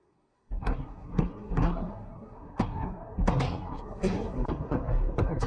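Barrage of 122 mm Grad rocket explosions: about a dozen sharp blasts in quick succession, some bunched close together, over a continuous low rumble, starting about half a second in.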